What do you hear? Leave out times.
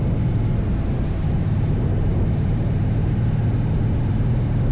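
Triumph Bonneville T120's 1200 cc parallel-twin engine running steadily while riding.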